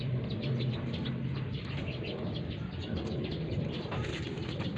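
Birds chirping in quick, short notes, with a low dove-like cooing underneath during the first couple of seconds.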